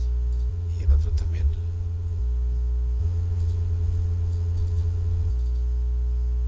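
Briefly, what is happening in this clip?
Steady low electrical mains hum with a ladder of overtones, loudest throughout, with scattered computer mouse clicks over it.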